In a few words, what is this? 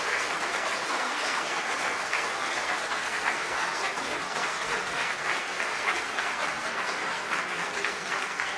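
audience applause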